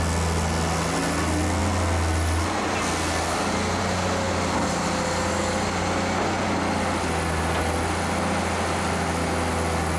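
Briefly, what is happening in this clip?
Diesel engine of a Hyundai R290LC-3 crawler excavator running steadily, its note shifting as the hydraulics work the boom and bucket to dig sand and swing.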